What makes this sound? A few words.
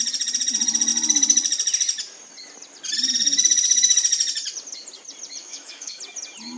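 guira cuckoo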